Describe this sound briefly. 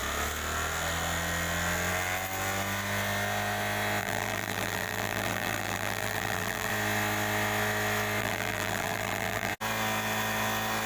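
TVS Star City 110's single-cylinder four-stroke engine running while its carburettor tuning is adjusted.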